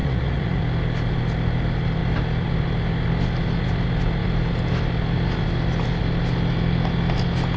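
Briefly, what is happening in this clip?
Steady low room hum with a few faint, scattered computer mouse clicks.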